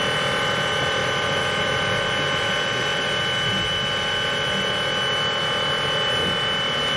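Two-foot gauge steam locomotive venting steam from the top of its boiler: a steady, loud hiss with a high ringing tone running through it.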